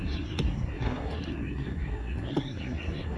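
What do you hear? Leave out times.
Outdoor ambience: a steady low rumble with faint bird chirps above it and a few sharp clicks.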